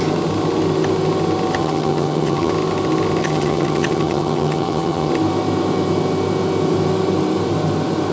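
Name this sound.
machine hum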